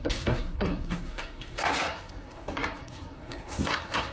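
Irregular knocks and clicks of hand work on the bus door, a metal flat bar being handled against it, with a short louder rustling scrape about two seconds in.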